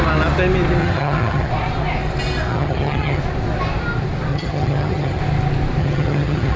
walking in the Night Market, Traffic Sound